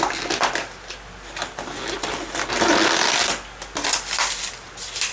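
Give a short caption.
Plastic takeout food container and lid being handled and packed into a cardboard box: a string of clicks, snaps and rustles.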